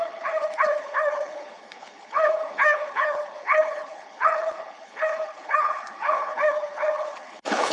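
Hunting dogs barking in a steady run of short barks, about two a second, with a brief pause about two seconds in. Footsteps crunching in snow start suddenly near the end.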